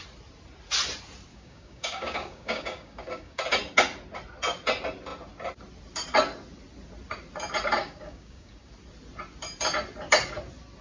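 Steel suspension hardware and hand tools clinking and rattling in irregular sharp knocks, some in quick clusters, as nuts and bolts on a front lower control arm and coil spring are fitted and snugged up by hand.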